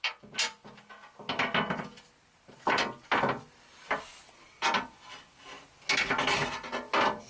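Steel skid plate and hand tools clanking, rubbing and scraping as the plate is worked into place under a Jeep Wrangler, in a string of short, irregular bursts with brief gaps.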